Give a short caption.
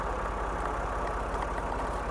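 Tractor engine idling steadily with a low, even throb, and a couple of faint ticks.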